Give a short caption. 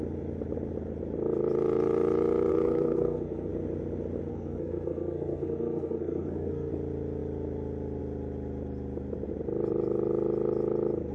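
Triumph Thruxton RS 1200 cc parallel-twin engine through a Weslake exhaust, heard while riding.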